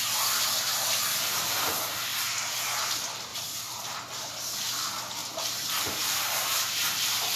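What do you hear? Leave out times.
Water hissing from a hand-held sprayer as a dog's coat is rinsed in a grooming tub.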